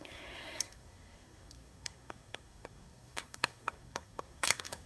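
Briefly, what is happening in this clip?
Scattered small clicks and taps of a hard candy being handled and sucked, the candy clicking against the teeth.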